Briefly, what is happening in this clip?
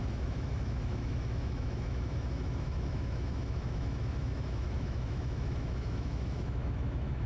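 Steady low drone of the car ferry Naoshima's diesel engines as it pulls away from the pier under way.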